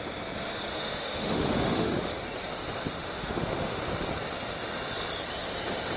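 A Triumph Tiger 800 XCx's three-cylinder engine running steadily while riding a dirt road, mixed with wind noise on the microphone. It swells louder briefly about one and a half seconds in.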